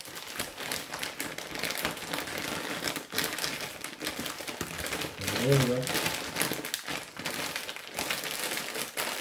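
Clear plastic mushroom grow bag crinkling continuously as it is folded and pressed down to squeeze the air out. A brief murmur of voice is heard about five and a half seconds in.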